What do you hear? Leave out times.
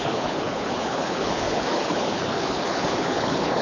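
Steady wash of ocean surf breaking and running up a sand beach.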